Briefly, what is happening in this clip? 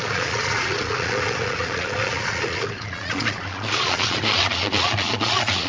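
Water rushing steadily from a garden hose.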